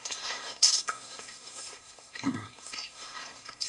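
Close-up chewing of a crisp potato pancake, with a single sharp click of a metal fork about a second in and a faint second click near the end.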